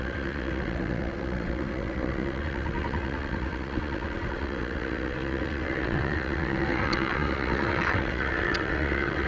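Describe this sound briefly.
Motorcycle engine running steadily at low speed.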